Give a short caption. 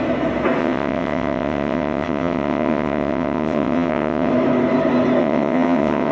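Model train cars rolling past on the track.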